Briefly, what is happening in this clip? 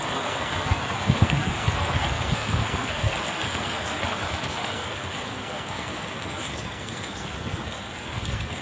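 Steady rushing hiss of running water from a stream.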